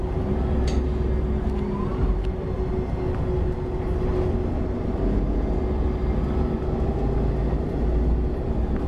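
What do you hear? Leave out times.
MAN Lion's City 12C city bus running under way.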